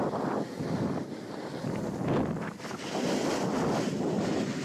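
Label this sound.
wind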